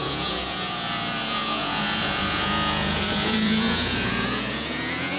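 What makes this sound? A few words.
table saw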